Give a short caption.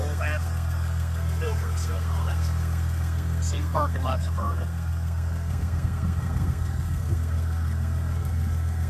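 A 1950 Dodge Coronet's flathead straight-six idling steadily with the hood open, running smooth.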